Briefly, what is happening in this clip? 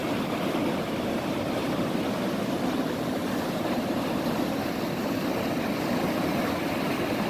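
Mountain stream water rushing over a rock shelf and churning into white foam against a large boulder.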